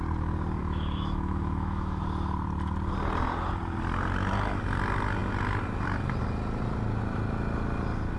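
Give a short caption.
ATV engine running steadily under load on a snowy downhill track, its pitch rising and falling a few times as the throttle changes.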